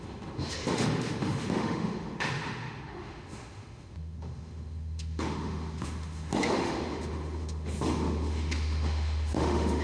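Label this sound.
tennis ball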